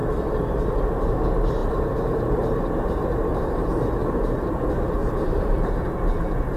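Steady road and engine noise of a car driving, heard from inside the cabin.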